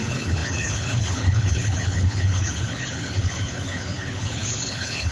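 BNSF double-stack intermodal container train rolling past: a steady rumble of wheels on rail.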